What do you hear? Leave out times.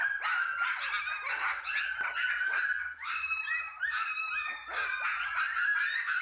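A litter of three-week-old Dalmatian puppies whining and yelping all at once.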